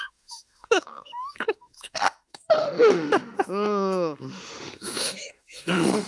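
People laughing hard: short breathy gasps and wheezes, then a long laughing cry that falls in pitch about four seconds in.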